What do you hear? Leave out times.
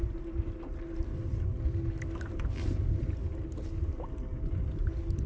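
Wind buffeting the microphone and small waves slapping a plastic kayak hull on open sea, with a faint steady hum underneath.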